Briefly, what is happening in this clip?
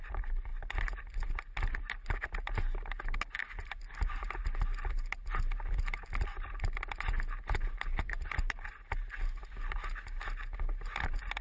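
Handling noise from a GoPro camera on a stick held in a running dog's mouth: constant clattering and knocking with a low rumble as the dog bites, shakes and carries it.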